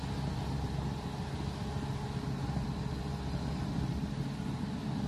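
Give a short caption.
Truxor amphibious tool carrier's engine running steadily, with a steady whine over it, as the machine's tracks churn through shallow river water.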